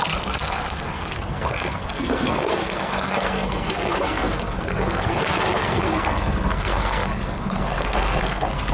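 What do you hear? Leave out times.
Shallow creek water running and sloshing, with irregular splashes as someone wades through it.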